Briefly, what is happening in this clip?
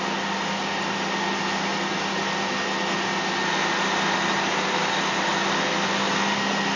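Steady mechanical hum of a boom truck's diesel engine running at a constant speed to drive the hydraulic pump of its knuckle-boom crane.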